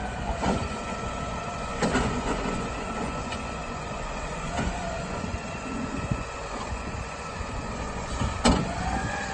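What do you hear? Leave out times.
Diesel automated side-loader garbage truck working at the curb: the engine revs up and down as the hydraulic arm lifts and dumps carts, with several sharp knocks of the carts and arm.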